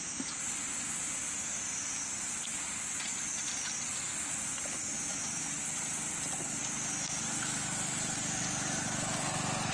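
A motor vehicle's engine running, with a low pulsing hum that grows steadily louder over the last few seconds as it comes closer. A steady high-pitched drone runs underneath.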